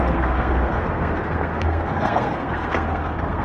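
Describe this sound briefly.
Oxelo Town 9 EF V2 kick scooter rolling over asphalt.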